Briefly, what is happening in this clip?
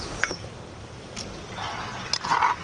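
Pomegranate seeds being crushed wet in a stone mortar with a wooden pestle, and pulp being worked in a perforated steel colander over a pot.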